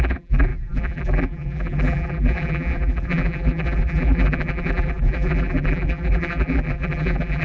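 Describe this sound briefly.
Power Wheels ride-on toy car driving over asphalt: its electric drive motors and gearboxes whine steadily over the low rumble of hard plastic wheels on rough pavement.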